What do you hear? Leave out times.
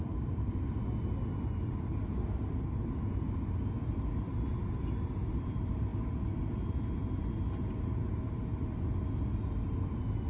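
Cabin noise inside a Boeing 737 MAX 9 on final approach: a steady rush of airflow and CFM LEAP-1B engines, with faint steady whining tones.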